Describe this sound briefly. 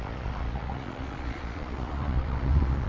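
Wind buffeting the microphone outdoors: a steady, low, fluttering rumble.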